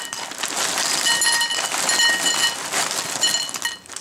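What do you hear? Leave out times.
Plastic cereal bag crinkling as it is handled and opened.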